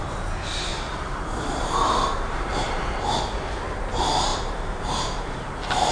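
A person playing a zombie breathing heavily close to the microphone, several breaths roughly a second apart, over a low steady hum.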